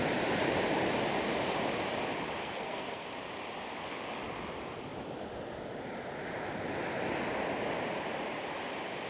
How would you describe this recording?
sound of the waves, At the seaside, Beach, Zoom H2n MS+XY